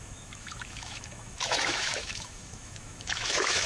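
A hooked bass splashing at the surface beside a kayak as it is brought in: a first short bout of splashing, then a louder, longer one near the end with a sharp knock.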